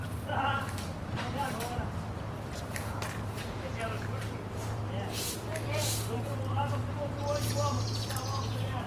Porto, Jardins do Palácio de Cristal do Porto - chats of the gardening crew
the maintenance workers and the garners in good mood, talking and joking during their duty.